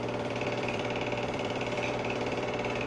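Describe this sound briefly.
Film projector running: a steady mechanical whir and clatter from the film transport mechanism, unchanging throughout.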